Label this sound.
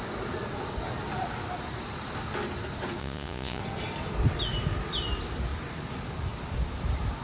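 bird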